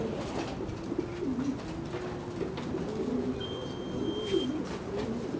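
Many racing pigeons cooing together in the loft, their overlapping low warbling calls going on without a break. A single steady high beep lasts about a second near the middle.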